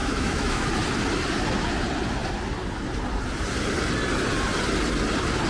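Small waves breaking and washing up on a sandy shore: a steady rush of surf, with a low rumble of wind on the microphone.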